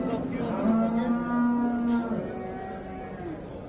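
Cattle mooing in long, steady low calls. The loudest lasts about a second and a half, in the middle, and a fainter call follows and trails off near the end.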